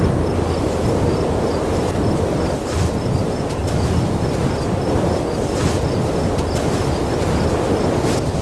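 An insect chirping in short, evenly spaced high pulses over a steady low background rush.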